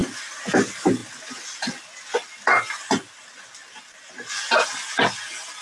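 Metal spatula knocking and scraping against a wok as napa cabbage is stirred and turned: about a dozen irregular clacks, the loudest about two and a half and five seconds in.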